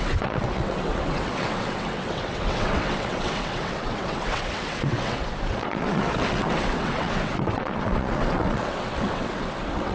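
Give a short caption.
Aerial fireworks bursting.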